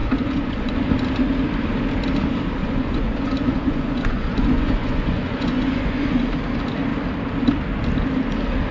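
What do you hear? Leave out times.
A bicycle riding along a paved trail, with steady tyre and drivetrain hum and wind on the microphone.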